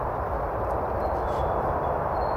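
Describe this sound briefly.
Footsteps crunching and rustling through dry leaf litter, with repeated short crackles, over a steady rushing background noise.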